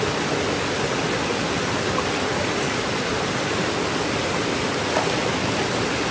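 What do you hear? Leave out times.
Steady rushing of a small forest stream flowing over rocks.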